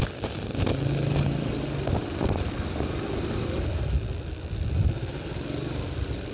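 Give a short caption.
Honda CB150R's single-cylinder engine running at low speed.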